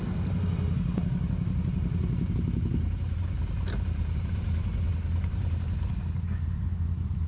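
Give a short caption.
ATV engine running under way, a steady low drone whose pitch and level rise and fall.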